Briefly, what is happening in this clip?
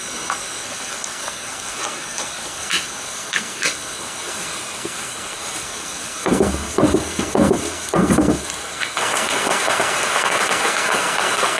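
Metal hand tools working on a diesel engine's valve gear during assembly: a few light clicks.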